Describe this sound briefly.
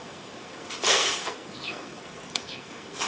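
A man breathing out in short, forceful huffs from the effort of one-arm overhead kettlebell presses.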